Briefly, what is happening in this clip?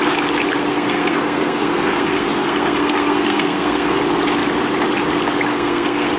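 Motorboat engine droning steadily at one pitch under way, with water rushing and splashing along the hull.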